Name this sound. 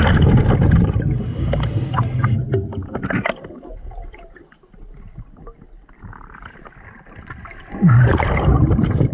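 scuba bubbles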